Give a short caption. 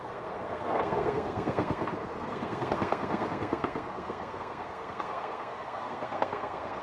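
Blue ICF passenger coaches of an Indian Railways express passing at speed close by: a steady rush and rumble with rapid wheel clatter over the rail joints, swelling louder several times.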